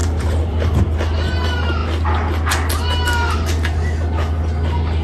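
Close-miked chewing of bhatura and mutton curry: wet mouth clicks and smacks. Over it come a few short high-pitched cries that rise and fall, from an unseen source, and a steady low hum runs underneath.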